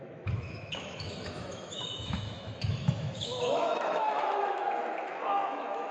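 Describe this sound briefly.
Badminton rally: repeated sharp racket strikes on the shuttlecock, echoing in a large sports hall, mixed with players' and spectators' voices.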